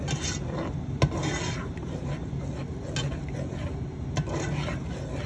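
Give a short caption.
A spoon stirring thick ricotta sauce in a nonstick pot, scraping and rubbing over the bottom and sides, with a few sharp taps of the spoon against the pot.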